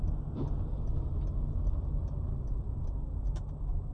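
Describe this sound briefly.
Road and engine noise inside a moving car, picked up by a dashboard camera: a steady low rumble.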